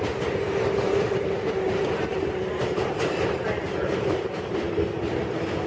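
Interior of a Kawasaki R142A subway car running on the track: a steady rumble with wheel clicks over the rail joints, and a motor hum that slowly sinks in pitch.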